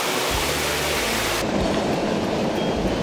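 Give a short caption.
Steady rushing of a small waterfall cascade in a rocky mountain stream, an even hiss with no pitch.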